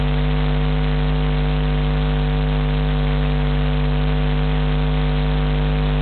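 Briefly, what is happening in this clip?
Steady electrical mains hum with buzzy overtones and a layer of hiss, unchanging throughout; no sound of the passing boats is picked up.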